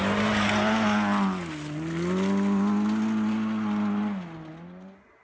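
Rally car engine at high revs as the car passes along a gravel stage, with a hiss of tyres and thrown gravel that is loudest about a second in. The engine note dips briefly twice, then fades away about five seconds in.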